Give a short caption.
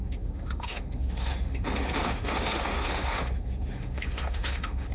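Close-miked eating: a person chewing and biting food.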